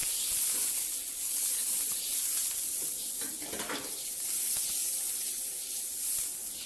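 Food sizzling loudly in hot oil in a pan, starting suddenly as it goes in: the first step of making the gravy.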